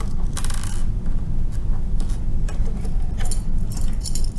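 Small screwdriver working the screws out of a metal shield on a circuit board, then the shield handled and lifted off: a scatter of light clicks and ticks.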